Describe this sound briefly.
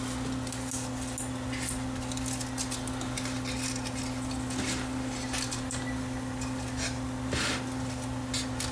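Small handling sounds of an opened 8-track tape cartridge being spliced by hand: scattered light clicks of plastic parts and a few short snips and scrapes of scissors and tape. A steady low electrical hum runs underneath.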